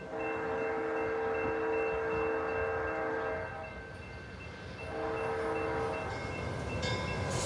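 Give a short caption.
Horn of an approaching Amtrak Cascades F59PHI diesel locomotive sounding a chord in blasts.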